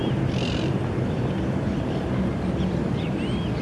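Low, steady droning rumble with a few faint steady tones in it, which the recordist takes for 'The Hum', at a rising stage. A few short bird chirps sound above it, one near the start and one about three seconds in.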